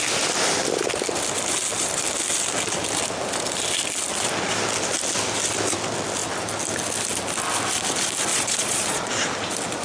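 Dry pine needles and leaf litter rustling and crackling under a hand working close to the ground, in scattered small crackles, busiest about a second in.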